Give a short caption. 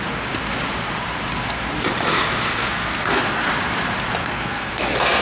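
Tennis balls struck by racquets during a doubles rally.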